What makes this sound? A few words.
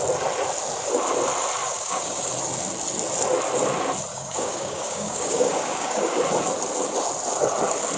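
garden hose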